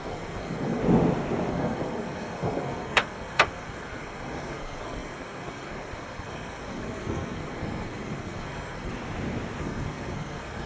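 Steady rain falling during a thunderstorm, with a low rumble of thunder swelling and fading about a second in. Two sharp clicks, close together, about three seconds in.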